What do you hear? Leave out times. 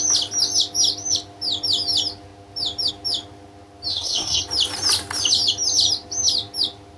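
Young domestic chicks, dyed bright colours, peeping.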